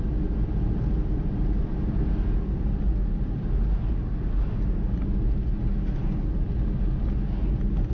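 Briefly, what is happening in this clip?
A car driving at a steady pace: continuous low engine and road rumble.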